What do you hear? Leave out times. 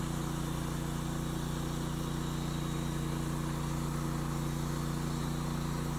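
Gas engine of a Norwood LM29 portable band sawmill running at a low speed.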